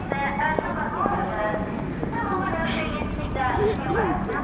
From one end of the pedestrian street to the other. Interference of attention grabbing sounds. Megaphones, loudspeakers footsteps, voices. Recorded with Tascam DR-07 plus Soundman OKM Klassik II.
Irkutskaya oblast', Russia, 23 October 2015, ~16:00